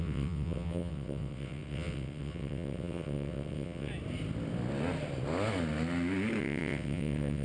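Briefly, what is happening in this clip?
Motocross bike engine running at low speed.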